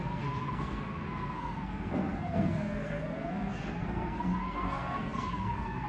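A siren wailing, its pitch rising and falling slowly, about one cycle every four seconds.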